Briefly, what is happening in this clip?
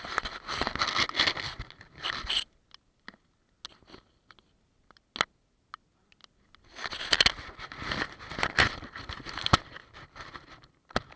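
Hand rubbing and handling the camera in three bursts of scraping, crackling noise.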